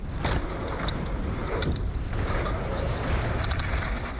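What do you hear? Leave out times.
Mountain bike ridden fast down a dirt jump line: a steady rush of wind and tyre noise with frequent rattles and clicks from the bike.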